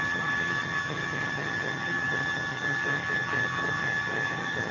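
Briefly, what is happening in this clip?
Flow 2 curved stairlift's drive running steadily as the carriage climbs its rail, an even high whine over a low hum.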